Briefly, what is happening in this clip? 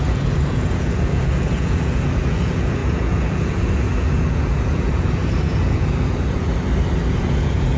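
Steady outdoor road-traffic rumble with a constant low hum underneath.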